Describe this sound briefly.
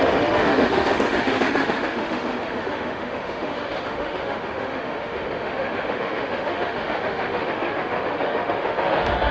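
Freight train of tank cars passing close at speed: a loud, steady rush of wheel and car noise with fast clicking of wheels over the rails.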